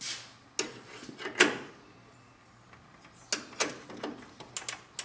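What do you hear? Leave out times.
Hand wrenches clicking and clanking against a nut, bolt and the metal mounting bracket as a nut is tightened, in irregular sharp knocks.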